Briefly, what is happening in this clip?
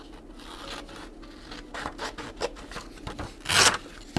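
A sheet of paper rubbed, folded and creased by hand.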